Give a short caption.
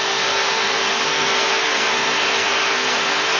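A CNC router's spindle runs steadily while the bit cuts lettering into a board, with a steady whine over the hiss of the dust-extraction vacuum drawing chips through the hose at the bit.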